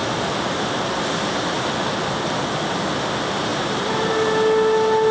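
Steady hiss of room noise; about four seconds in, an organ begins a single held note that swells louder toward the end.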